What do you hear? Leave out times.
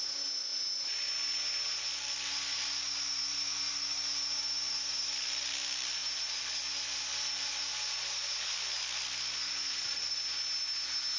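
Align T-Rex 600 ESP electric RC helicopter in flight. Its motor, gears and spinning rotor give a steady high-pitched whine over a constant rushing noise.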